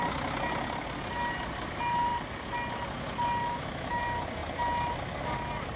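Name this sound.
reversing alarm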